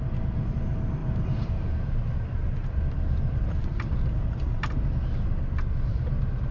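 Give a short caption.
Lorry driving, heard from inside the cab: a steady low rumble of engine and road noise.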